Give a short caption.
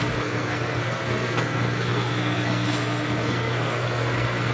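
Steady, unchanging low machine hum, as from a motor or fan running continuously.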